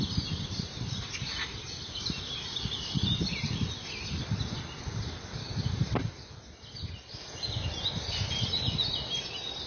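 Small birds chirping faintly over uneven low rumbling of wind on the microphone, with one sharp click a little past halfway and a rapid trill starting near the end.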